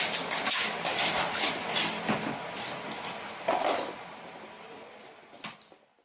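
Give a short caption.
Light plastic knocks and clicks as a kitten paws a ball around inside a plastic slotted basket. After a brief gap come four short, high kitten meows.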